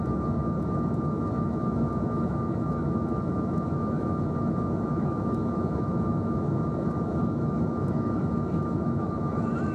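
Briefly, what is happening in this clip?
Cabin noise inside a Bombardier CRJ900 on final approach: its rear-mounted General Electric CF34 turbofan engines running steadily, a constant high whine and low hum over the rush of airflow.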